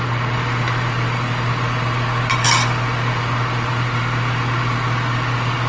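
A steady low hum and hiss in a kitchen, with a brief metallic clink of kitchenware about two and a half seconds in.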